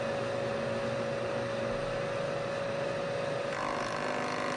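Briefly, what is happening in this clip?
Bridgeport milling machine running.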